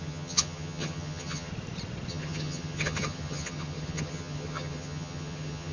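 Scattered sharp clicks and taps from fishing tackle and a freshly landed tilapia being handled. The loudest click comes about half a second in and a quick run of them about three seconds in, over a steady low hum.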